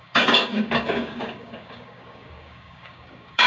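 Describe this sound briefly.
Metal spatula scraping and clanking against steel pans while noodles are scraped out and mixed in a large wok.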